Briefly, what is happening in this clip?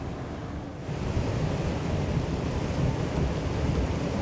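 Whitewater rapids rushing steadily, with wind buffeting the microphone.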